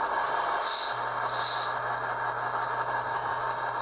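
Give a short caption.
Diesel prime mover sound from the ESU LokSound decoder, played through the small speaker of an HO scale Rapido F40PH-2D model locomotive. It runs steadily while the model pulls under load against a pull meter.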